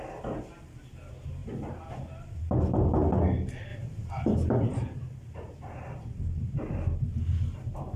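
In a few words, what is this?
voices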